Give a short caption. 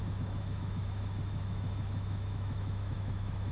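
Diesel engine of a 2007 Sterling L7500 Vac-Con vacuum truck running steadily as a deep, even drone.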